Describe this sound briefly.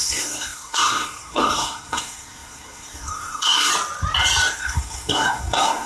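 Metal spatula scraping and clanking against a metal wok as a chili spice paste is stirred. Several of the knocks ring briefly.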